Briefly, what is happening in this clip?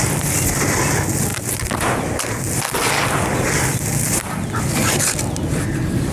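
Dry, gritty sand-and-cement chunk crumbled by hand, grit pouring into a tub with a steady hiss and many small crunchy crackles.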